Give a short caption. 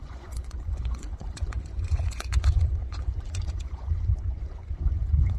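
Scattered clicks and knocks of twigs and split kindling being handled and set onto a small wood cooking fire, over a continuous low, gusting rumble of wind on the microphone.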